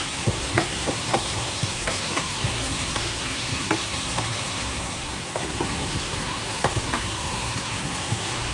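Ground meat and diced zucchini sizzling in a frying pan as a wooden spatula stirs them, with sharp clicks now and then as the spatula knocks and scrapes against the pan.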